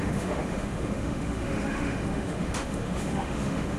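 Inside the cabin of a TEMU1000 Taroko Express tilting electric train running at speed: a steady low rumble of wheels on the rails and car body, with a few sharp clicks a little under three seconds in.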